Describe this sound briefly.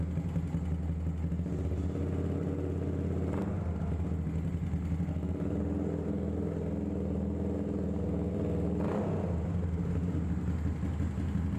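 Yamaha R15 V2's single-cylinder four-stroke engine idling steadily through an aftermarket stainless-steel racing exhaust.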